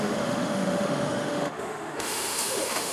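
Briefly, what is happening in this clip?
Engine assembly line machinery running.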